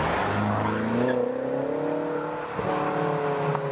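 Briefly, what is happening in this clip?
BMW F13 M6 coupe's twin-turbo V8 accelerating hard: a steady hum.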